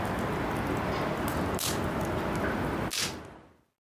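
Wood fire burning in a fire pit: a steady crackle with two sharp, loud pops, about two and three seconds in, before the sound fades out.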